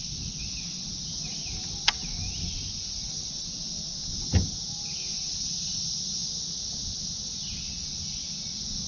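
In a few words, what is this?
insects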